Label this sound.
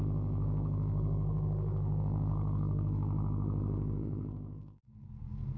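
car exhaust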